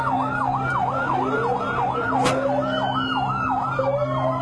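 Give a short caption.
Emergency vehicle sirens.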